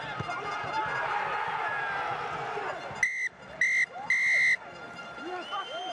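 Referee's whistle blown three times about three seconds in, two short blasts and then a longer one: the full-time whistle ending the match. Before it, a commentator's voice over crowd noise.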